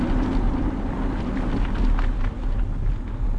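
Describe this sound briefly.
Steady wind rush on the microphone and tyre rumble from an e-bike rolling along a forest track.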